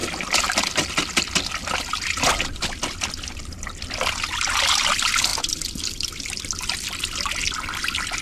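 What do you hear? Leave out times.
Water trickling, with many small irregular clicks and splashes.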